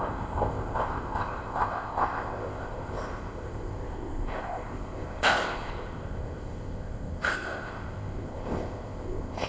scaffolders and renovation works in my backyard. this neighbourhood Kiez is developing, so these sounds can be heard all over.
(Sony PCM D50, internal mics)